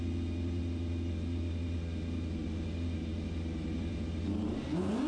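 Yamaha FZS600 Fazer's inline-four engine idling steadily, then revved near the end, its pitch climbing as the throttle is opened.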